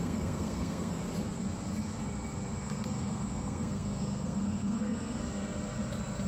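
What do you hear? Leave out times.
Steady low mechanical hum with a thin, high, constant whine above it; no distinct knocks or clicks.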